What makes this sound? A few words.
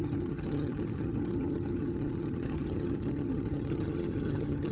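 motorcycle engine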